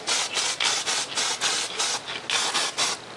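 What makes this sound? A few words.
spray can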